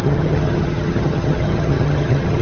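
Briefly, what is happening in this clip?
Steady low rumble of road and engine noise from a vehicle cruising at highway speed.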